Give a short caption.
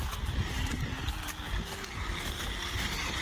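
A car driving slowly through wet slush, its tyres hissing on the slushy road.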